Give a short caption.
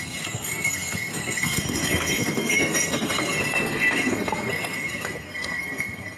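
Sleigh bells on a two-horse sleigh jingling steadily.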